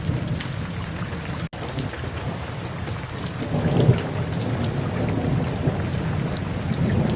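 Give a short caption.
Steady heavy rain.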